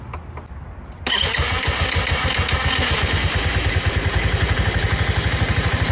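A few sharp clicks, then a 150cc Chinese motor scooter's engine starts about a second in and settles into a steady idle.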